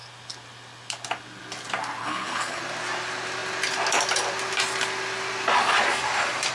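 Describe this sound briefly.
Plastic Molex and fan-cable connectors clicking as they are handled and plugged together.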